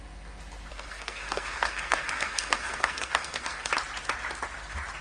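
Audience applause: scattered hand claps building up about a second in, then easing off near the end.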